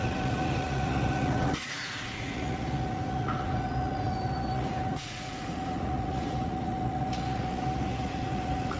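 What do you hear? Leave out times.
Foundry molding-line machinery running with a steady hum and a constant whine, broken by several short hisses.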